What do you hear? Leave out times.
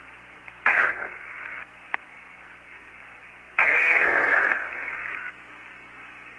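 Apollo 17 air-to-ground radio link between spoken words: a steady narrow-band hiss with a low hum, broken by three sudden bursts of rushing noise as the suit radios key open.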